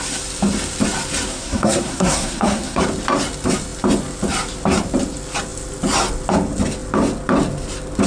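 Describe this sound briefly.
Wooden spatula scraping and stirring a flour roux in a nonstick frying pan, in quick repeated strokes, as the base of a white sauce is cooked.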